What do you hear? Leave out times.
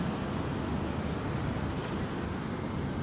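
City road traffic.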